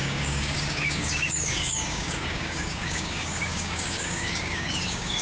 Starlings on Winter evenings in a tree at St. Mary's Butts, Reading, UK - Roosting Starlings
I had noticed on several trips into town that of an evening a certain tree fills with roosting Starlings. The noise is quite amazing of these tiny birds, all gathering in the tree together. In Winter their collected voices offer a sonic brightness to countenance the dismal grey and early darkness of the evenings. To make this recording I stood underneath the tree, very still, listening to the birds congregating in this spot. You can hear also the buses that run past the church yard where the tree stands, and pedestrians walking on the paths that flank it. Recorded with the on board microphones of the EDIROL R-09.